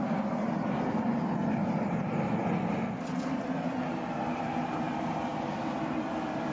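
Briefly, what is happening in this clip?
Steady rumbling roar of a propane gas forge burner running, heating the Damascus billet to forge-welding heat.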